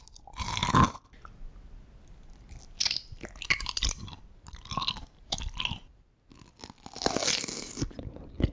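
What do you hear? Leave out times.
Close-miked eating sounds: a person biting into and chewing jelly and candy foods, with crunches and chews in irregular bursts separated by short pauses.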